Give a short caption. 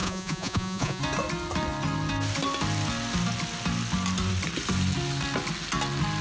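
Quail sizzling as it fries in melted butter in a large aluminium wok, with a metal spatula stirring and scraping, and now and then clicking, against the wok.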